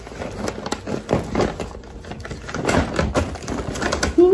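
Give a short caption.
Brown paper meal-kit bag rustling and crinkling as it is opened and handled, with plastic ingredient packets rustling inside, in irregular crackles with a few louder bursts.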